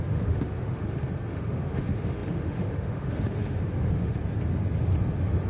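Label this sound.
car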